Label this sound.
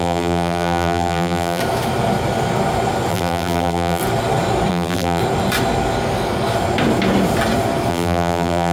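kitchen scissors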